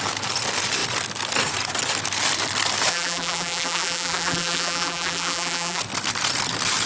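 Several small plastic parts bags of building bricks being opened and crinkled by hands at once, with a steady rustle broken by many short clicks of plastic bricks on the tabletop.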